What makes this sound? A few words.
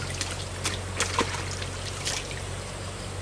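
water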